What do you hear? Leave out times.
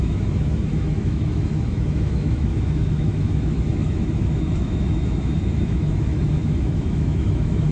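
Cabin noise beside the wing of a Boeing 777-300ER with GE90-115B engines as it touches down and rolls out on the runway: a loud, steady low rumble.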